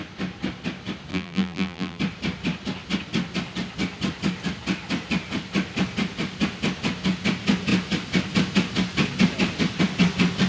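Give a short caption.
Steam locomotive hauling a train of coaches, its exhaust beats chuffing rhythmically and growing steadily louder as it approaches.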